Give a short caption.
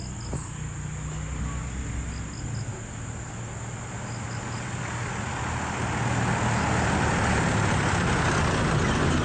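A vehicle passes on the road.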